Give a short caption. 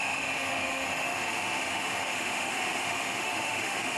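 Hydraulic plastic injection molding machine running.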